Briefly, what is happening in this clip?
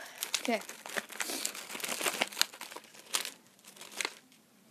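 Plastic candy bag of Sour Skittles crinkling and crackling as it is handled, in two stretches.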